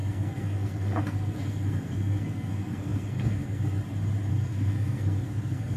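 Steady low rumble of a lit two-burner gas stove, with a faint light clink about half a second in.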